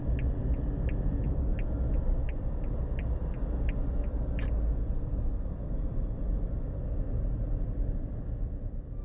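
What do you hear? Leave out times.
Cabin drone of a Suzuki Jimny cruising at expressway speed: the steady low rumble of its 658 cc intercooled turbo three-cylinder and its tyres on the road.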